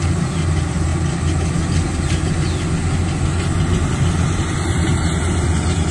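Rice combine harvester engine running at a steady, even pace, a constant low hum with no changes in speed.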